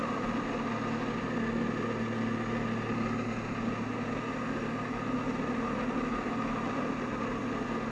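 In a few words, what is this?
jet ski engine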